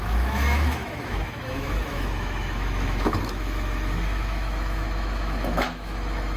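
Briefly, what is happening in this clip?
Recycling garbage truck's engine running steadily.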